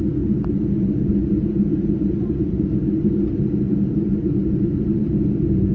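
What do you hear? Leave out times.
Steady low cabin rumble inside a Boeing 787-9 rolling along the taxiway after landing: engines at idle with the hum and drone of the airframe and wheels, and a few faint ticks.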